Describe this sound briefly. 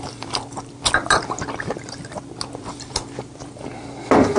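A man chewing raw yellowtail sashimi with wet mouth clicks and smacks.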